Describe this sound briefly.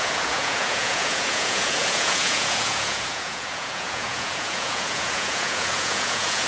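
Cars driving through deep floodwater, their tyres swishing and spraying water in a continuous rush that swells and fades several times as vehicles pass.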